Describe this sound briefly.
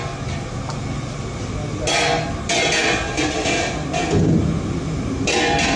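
Metal ladle clanking and scraping against a large steel cooking pot as chickpea stew is scooped out and poured into plastic bags: a handful of sharp clanks at irregular intervals.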